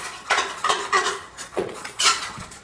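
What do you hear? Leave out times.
A utensil scraping and clinking against a dish as canned cat food and dry kibble are mixed together, in irregular clicks and scrapes.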